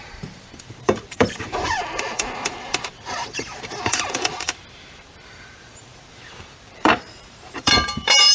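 Handling noise from off-camera tire-changing work: sharp clicks and knocks, a stretch of scraping and rattling from about one and a half to four and a half seconds in, then three loud metallic clanks near the end, the last two ringing.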